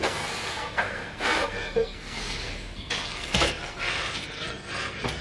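Short, forceful breaths of effort during cable-machine exercises, repeated every second or so, with a knock from the machine about three seconds in.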